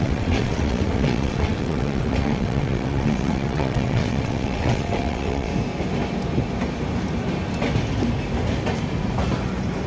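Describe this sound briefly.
Train running through a station yard, heard from an open coach doorway: a steady rumble of wheels on rail with irregular clicks and knocks over rail joints and points.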